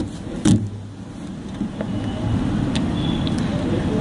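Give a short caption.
Handling noise: several sharp knocks and clicks.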